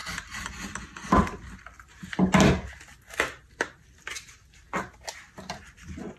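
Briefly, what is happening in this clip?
Plastic blister packaging with its card backing being cut and pulled apart by hand: crinkling plastic and card broken by sharp snaps and clicks.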